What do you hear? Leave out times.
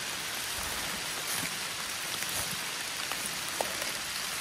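Rain falling on trees and fallen leaves: a steady hiss with scattered small ticks of drops.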